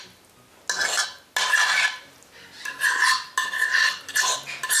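Dog food being scraped by hand from a ceramic plate into a stainless steel bowl: a string of short scraping strokes against the dishes, with a ringing tone from the dishes under the strokes.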